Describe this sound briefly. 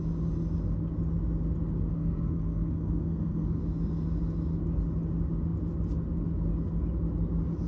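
Cabin noise of a Boeing 737 jet airliner taxiing on the ground.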